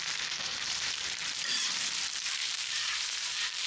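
Chopped onions sizzling in hot oil in a pan, stirred with a spatula that scrapes now and then.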